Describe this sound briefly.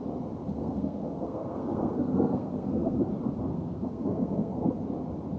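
A low, uneven rumbling noise with irregular swells.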